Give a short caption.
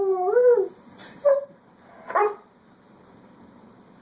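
A dog vocalizing.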